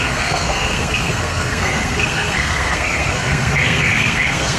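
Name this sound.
birds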